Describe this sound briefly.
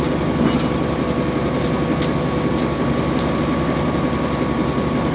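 Lxd2 narrow-gauge diesel locomotive idling steadily, with a low rumble and a steady hum, and scattered light clicks as the coupling to the wagon is worked.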